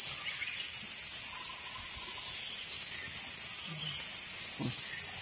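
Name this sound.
cicada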